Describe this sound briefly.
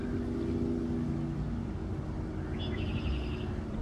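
A low, steady engine drone with a hum of several held tones.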